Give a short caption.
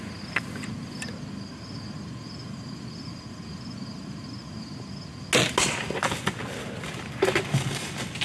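Insects trilling steadily.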